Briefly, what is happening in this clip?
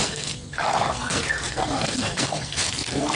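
Dry brush, leaves and twigs rustling and crackling in irregular bursts, with now and then a light slosh of water.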